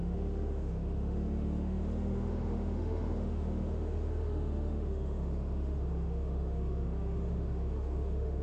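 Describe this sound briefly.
2018 Polaris RZR XP Turbo's turbocharged twin-cylinder engine running steadily at low revs as the side-by-side drives along a snowy trail, its pitch rising and falling gently with the throttle.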